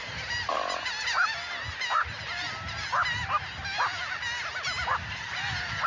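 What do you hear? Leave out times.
A nesting colony of waterbirds calling.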